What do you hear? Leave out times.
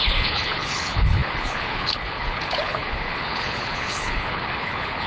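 Water splashing in short bursts over steady river background noise.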